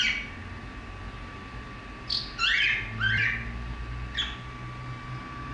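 Budgerigar chirping: a few short, quick calls, with a run of three or four close together in the middle. A faint steady high whine runs under the chirps.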